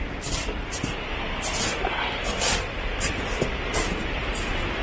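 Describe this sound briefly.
A person walking through forest undergrowth.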